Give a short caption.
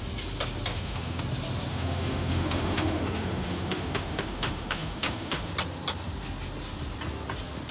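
Noodles and vegetables stir-fried in a large steel wok: a metal spatula scrapes and clacks against the pan over a steady sizzle.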